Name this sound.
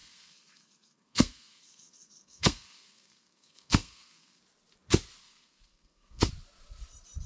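knock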